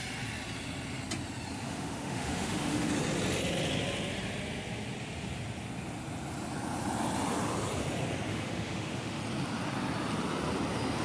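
Road traffic passing on a highway: cars and a bus drive by one after another, each swelling up and fading over a steady low engine rumble.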